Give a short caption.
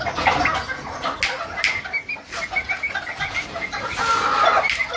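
Chickens clucking and calling continuously, with scattered sharp clicks.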